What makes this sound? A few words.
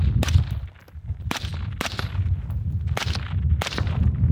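rifle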